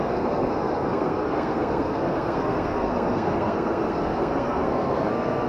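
Steady rush of water pouring over a low waterfall and running through the shallow river.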